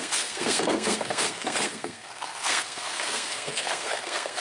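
Dry bagged concrete mix pouring out of a paper sack into a mixing tub, the sack rustling as it is shaken empty, in a string of rushing bursts.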